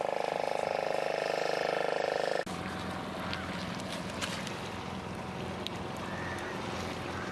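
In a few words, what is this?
boat engine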